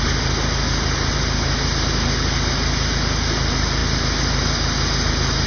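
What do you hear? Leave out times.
Steady high-pitched hiss.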